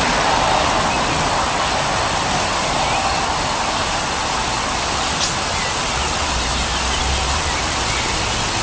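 Breezy outdoor ambience: a steady rustling hiss of wind, with low wind rumble on the microphone swelling about six and a half seconds in, and faint bird chirps.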